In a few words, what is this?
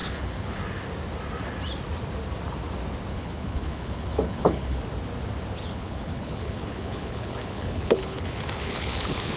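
frying vegetables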